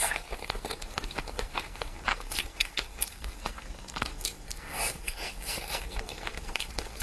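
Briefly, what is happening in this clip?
Close-miked eating: a person biting and chewing a soft tiger skin cake roll, with many small wet mouth clicks and smacks.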